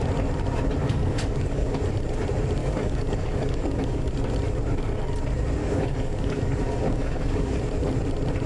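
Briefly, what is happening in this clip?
Electric interurban railcar North Shore Line 749 running at steady speed, heard from inside the car. Wheels on the rails give a continuous rumble, with a constant hum over it.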